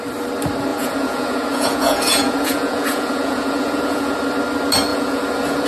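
Steel parts clinking and rubbing as they are handled on a metal workbench, with a steady low hum underneath; a sharp clink about four and a half seconds in is the loudest sound.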